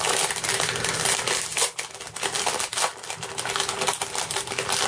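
Clear plastic packaging bag crinkling and crackling as hands work steel wire fishing leaders out of it, a steady run of small crackles.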